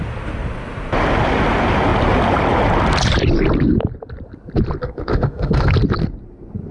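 Wind buffeting an action camera's microphone as a rough, rushing noise. It grows louder about half a second in, breaks into irregular gusts in the second half, and cuts off suddenly near the end.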